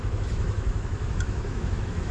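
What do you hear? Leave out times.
Motor scooter engine running steadily at low street speed, with a low hum under rumbling wind and road noise.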